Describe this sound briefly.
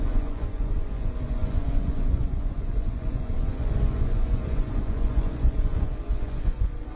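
Parrot AR.Drone 2.0 quadcopter's electric rotors whirring, several tones wavering in pitch as the motors change speed, over a heavy rumble of wind on the microphone.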